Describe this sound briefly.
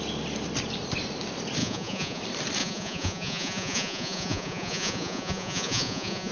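Red deer walking through forest undergrowth.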